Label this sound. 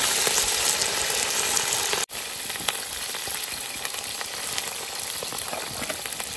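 sizzling pot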